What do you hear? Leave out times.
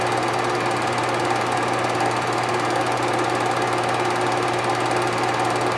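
Film projector running: a steady motor whirr and hum with constant hiss, unchanging throughout.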